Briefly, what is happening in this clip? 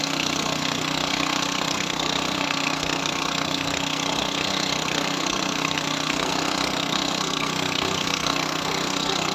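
Small boat's motor running steadily, driving a narrow wooden longboat along a river.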